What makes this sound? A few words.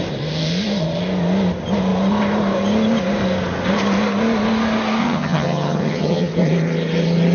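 rally car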